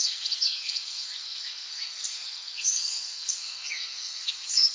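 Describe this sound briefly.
Birds calling with many short chirps, quick trills and sweeping calls over a steady, high-pitched insect buzz.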